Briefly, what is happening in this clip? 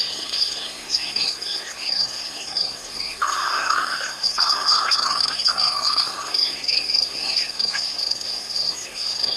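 Bushveld ambience: insects trill steadily in a high, fast-pulsing chorus, with scattered faint bird chirps.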